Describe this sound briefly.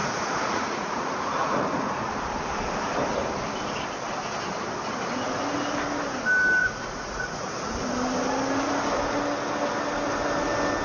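Heavy port machinery droning steadily as a reach stacker handles a shipping container.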